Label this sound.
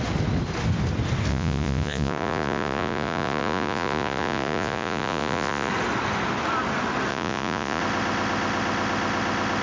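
wind noise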